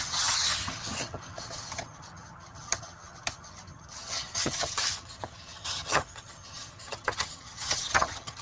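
Colouring book pages being turned and handled: soft paper rustles and scattered light taps and clicks.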